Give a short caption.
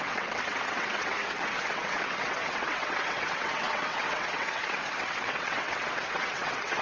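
Large crowd applauding and cheering.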